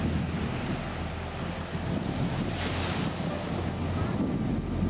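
Sea surf washing against a rocky shore, with wind rumbling on the microphone; a louder wash of surf about two and a half seconds in.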